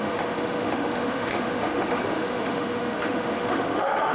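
Masking tape being peeled back off a painted plastic model truck body, with small crackling ticks and a short rasping tear about three and a half seconds in.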